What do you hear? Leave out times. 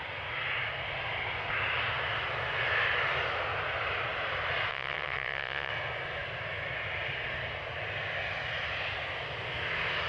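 CFM56-5A1 jet engines of an Airbus A320-211 running as the airliner rolls along a wet runway toward the listener.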